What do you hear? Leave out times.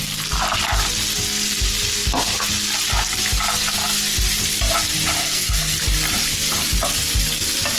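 Chopped onions, cashews and chillies sizzling as they fry in a nonstick frying pan, with a steady hiss throughout. A wooden spatula scrapes and taps against the pan in frequent short strokes as they are stirred.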